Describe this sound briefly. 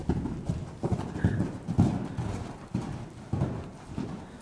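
Hoofbeats of a loose Thoroughbred cantering on soft arena sand.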